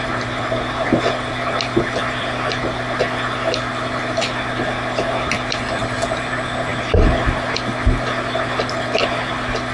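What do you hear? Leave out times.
Room tone.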